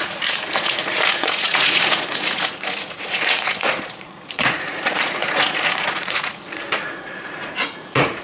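Crinkling, crackling packaging as a slab of pork belly is unwrapped by hand, with three sharp knocks, the loudest near the end.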